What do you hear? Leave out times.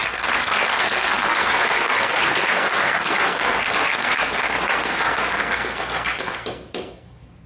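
Audience applauding.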